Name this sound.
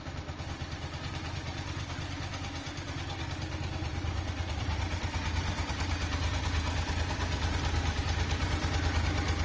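motorcycle engine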